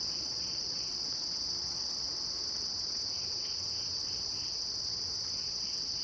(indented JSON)
{
  "title": "水上巷, 桃米里, Puli Township - Cicadas cries",
  "date": "2016-09-17 07:31:00",
  "description": "Facing the woods, Raindrop sound, Cicadas cries\nZoom H2n MS+XY",
  "latitude": "23.94",
  "longitude": "120.92",
  "altitude": "538",
  "timezone": "Asia/Taipei"
}